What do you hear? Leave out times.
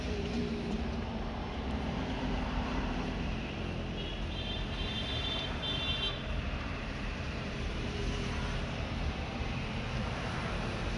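Steady low rumble of a car, heard inside its cabin.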